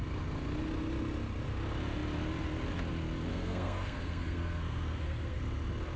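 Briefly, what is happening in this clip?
Motorcycle engine running steadily under way on a dirt road, heard from on board the bike, with the engine note rising and falling slightly a few times.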